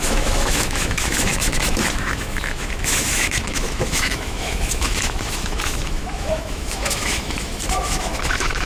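Nylon fabric of a Trekmates Squall Pro bivi bag rustling and crinkling as it is handled and its pole worked into place, with scattered small clicks and scrapes; the busiest rustling comes about two and a half to three and a half seconds in.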